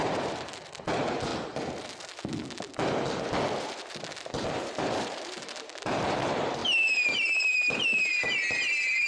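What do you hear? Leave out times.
Fireworks going off in a continuous run of bangs and crackles.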